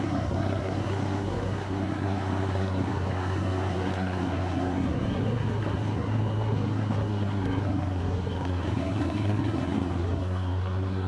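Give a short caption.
ATV engine running steadily at cruising speed while riding along a gravel track, its low note holding nearly constant.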